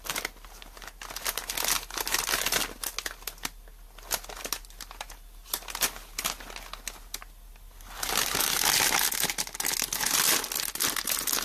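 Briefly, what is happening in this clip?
Plastic snack bag of Calbee Sapporo Potato crinkling in the hands as it is picked up and turned over, in irregular spurts with short pauses.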